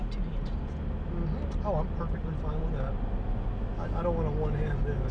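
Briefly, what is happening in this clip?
Car engine and tyre noise heard from inside the cabin as the car climbs a mountain grade.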